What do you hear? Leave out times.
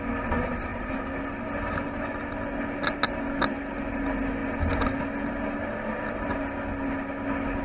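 John Deere 8800i self-propelled forage harvester running under load, heard from inside its cab.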